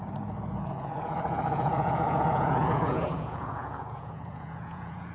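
A road vehicle passing close by: engine and tyre noise swell to a peak about two and a half seconds in and then fade, with a low engine hum carrying on after it.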